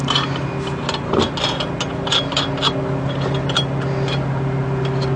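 Lug nuts being spun on by hand onto a car's wheel studs: faint, irregular metallic clicks and ticks that stop about four seconds in, over a steady low hum.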